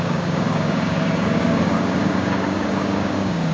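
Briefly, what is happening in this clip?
Engines of several skid-plate race cars revving together, their overlapping pitches rising and falling as the throttles open and close.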